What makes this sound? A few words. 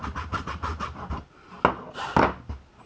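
hacksaw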